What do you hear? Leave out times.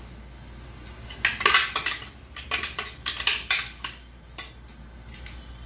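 Metal spoon clinking and scraping against bowls and a stainless-steel blender jar, with the jar set down and handled.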